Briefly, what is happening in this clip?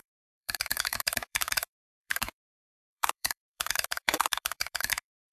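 Computer keyboard typing: rapid runs of keystrokes in about seven bursts.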